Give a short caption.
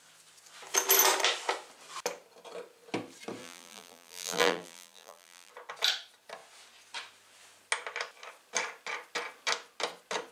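Small metal hardware (nuts, washers and a threaded rod) clinking and clicking against each other and on wood as it is handled and fitted, with several quick runs of rapid clicks.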